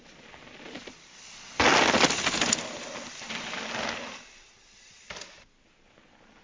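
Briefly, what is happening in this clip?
A mountain bike rushing past on a dirt trail, its knobby tyres tearing through the soil.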